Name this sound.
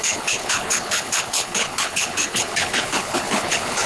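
hammer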